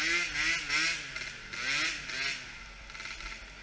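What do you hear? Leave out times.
The small engine of a DRR 50 youth quad, revving up and down over and over as the throttle is worked around the track, heard up close from the rider's helmet. Under it runs a low rumble.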